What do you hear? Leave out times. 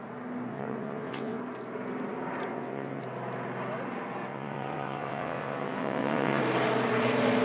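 Avro Lancaster bomber's four Merlin V12 piston engines droning in a low flypast.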